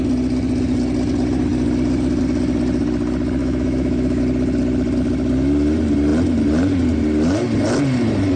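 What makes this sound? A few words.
car engine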